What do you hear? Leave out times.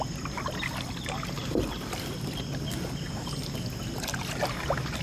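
Kayak paddling on calm water: the paddle blades dip and pull through the water with splashes and drips, alternating side to side.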